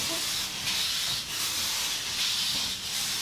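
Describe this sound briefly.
Narrow-gauge Orenstein & Koppel steam locomotive standing with steam hissing steadily, broken by many short sharp puffs.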